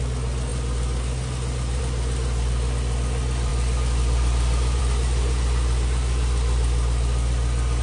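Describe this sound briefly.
Supercharged V8 of a 2012 Chevrolet Camaro ZL1 idling steadily with the hood open, heard from the engine bay.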